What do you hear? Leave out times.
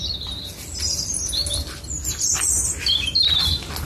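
Small birds chirping and singing in the trees.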